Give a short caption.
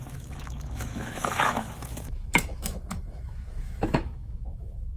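A thick wet refractory mix being stirred in a plastic bucket.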